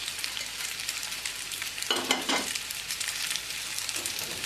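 Macaroni and vegetables sizzling in a hot frying pan while being stirred with a silicone spatula, a steady crackling frying hiss. A louder stretch of stirring noise comes about two seconds in.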